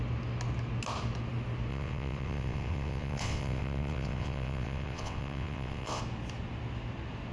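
Britânia electric fan running, with a steady motor hum and airflow noise. Three sharp clicks come as its motor housing is handled: about half a second in, about three seconds in, and about five and a half seconds in.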